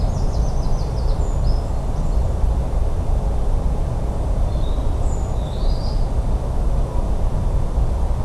Dorridge, West Midlands, UK - Garden 3
3 minute recording of my back garden recorded on a Yamaha Pocketrak
Solihull, UK